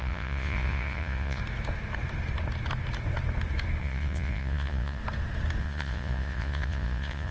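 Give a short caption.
Semi truck driving at about 30 mph on a wet road, heard from inside the cab: a steady diesel engine drone with tyre hiss, and scattered light ticks of rain on the cab.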